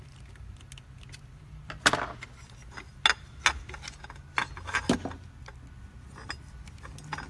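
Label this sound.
wire terminals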